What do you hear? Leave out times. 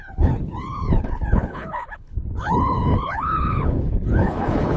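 Two riders screaming and laughing as a SlingShot reverse-bungee ride flings them.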